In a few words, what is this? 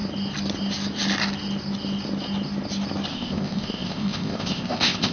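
cricket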